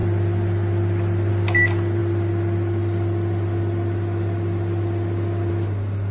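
Microwave oven running in convection mode: a steady low hum from its fan and motor, with a higher steady tone that drops out near the end. One short, high beep from the control panel about one and a half seconds in.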